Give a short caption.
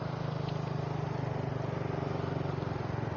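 Motorcycle engine running steadily while riding, with a low hum under a steady rush of wind and road noise on the microphone.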